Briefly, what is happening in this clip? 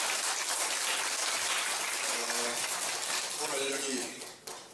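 Audience applauding in a hall.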